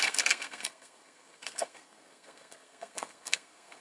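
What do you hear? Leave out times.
Drinking from a stainless-steel tumbler through a metal straw.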